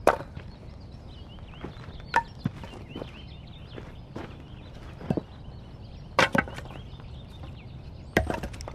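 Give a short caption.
Firewood being split.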